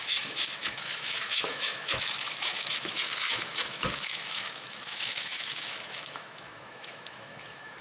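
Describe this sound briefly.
Crackly rustling of disposable plastic gloves and a knife slicing through seaweed-wrapped gimbap rolls, with a few sharp knocks of the blade on the cutting board.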